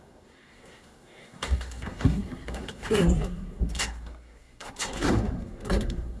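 Old Schindler lift's doors closing: a run of clattering knocks and bangs over about five seconds, starting about one and a half seconds in, with a low steady hum underneath.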